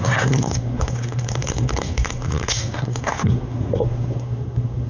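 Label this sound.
dishes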